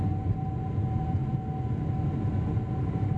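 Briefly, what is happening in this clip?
Boeing 777-200LR's General Electric GE90 turbofan heard from inside the cabin beside the wing, running steadily as the aircraft rolls on the runway: a deep rumble under a steady, unchanging whine.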